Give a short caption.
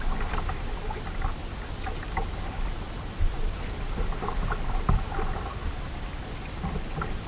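Kayak being paddled: soft paddle splashes and drips.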